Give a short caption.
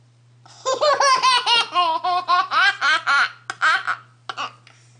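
A toddler laughing hard.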